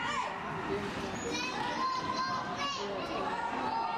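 Children's voices chattering and shouting over one another, with several high, pitch-bending calls in the middle.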